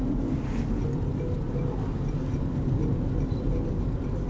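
Car driving along a paved road: a steady rumble of engine and tyres.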